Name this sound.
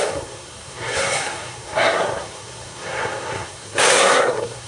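breathing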